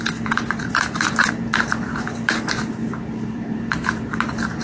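A wooden stir stick scraping and clicking against the sides of a small plastic cup as powdered pigment is worked into gloss varnish to break up clumps. The irregular clicks come thick and fast, then thin out after about three seconds, over a faint steady hum.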